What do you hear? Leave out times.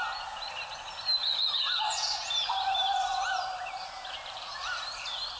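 Many birds calling at once: overlapping chirps, whistles, trills and warbled calls.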